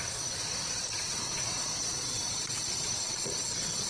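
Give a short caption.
Steady, high-pitched chorus of crickets and other insects, with a few scattered light ticks and rustles.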